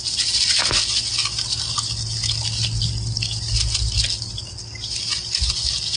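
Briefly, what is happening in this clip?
Domestic ducks giving scattered short, soft quacks and murmurs while they peck and rustle through the shredded Easter grass of a treat basket. A steady high hiss runs behind them.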